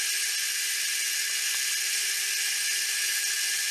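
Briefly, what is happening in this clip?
Milling machine spindle running steadily with a constant whine while a twist drill bores the tapping hole for an M6 thread in a small T-nut held in the vise.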